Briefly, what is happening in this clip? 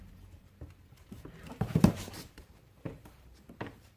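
Border collie puppies play-fighting on bare wooden floorboards.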